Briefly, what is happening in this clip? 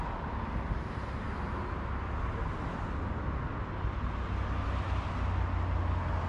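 Road traffic: motor vehicles passing one after another, each swelling and fading, over a continuous roadway noise.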